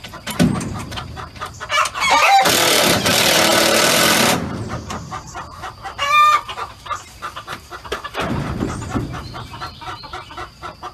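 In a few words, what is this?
cordless drill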